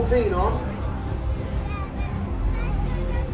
Vereinigtes Königreich - Brighton, pier, dolphin race
At Brighton Pier, a full artificial amusement area - the sound of a man announcing and commenting a game called dolphin race.In the background the sounds of other venues on the fairground and an electric trolley passing by.
international city scapes - topographic field recordings and social ambiences
4 October, 12:00